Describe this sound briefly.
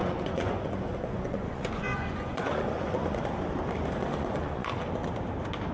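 Skateboard wheels rolling on pavement, with several sharp clacks of the board.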